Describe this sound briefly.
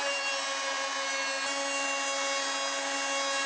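Woodworking power tools cutting pine boards, in short clips cut together. A miter saw spins up with a rising whine and runs.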